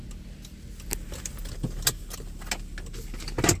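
Keys hanging from a parked car's ignition clinking against each other several times, loudest just before the end, over the car's engine idling with a low steady hum.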